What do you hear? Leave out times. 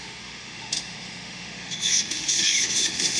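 Roadworks machinery running.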